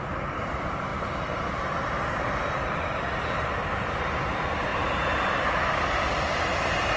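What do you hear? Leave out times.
Boeing 767-300ER's twin jet engines running loud.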